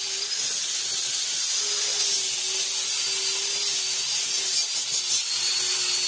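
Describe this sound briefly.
Electric angle grinder with an abrasive disc running continuously while grinding and smoothing a steel sheet and its edge: a steady high whine over a hiss of abrasion, its pitch wavering slightly as the disc works against the metal.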